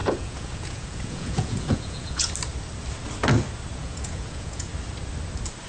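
Scattered computer clicks and keyboard taps, faint and irregular, with one louder knock about three seconds in.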